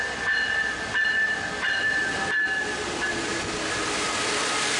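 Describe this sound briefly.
An Amtrak passenger train rolls into the station close by, its wheels rumbling on the rails.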